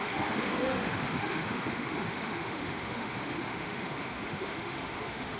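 Surf washing in and breaking in the shallows, a steady rush of water noise that swells slightly about a second in.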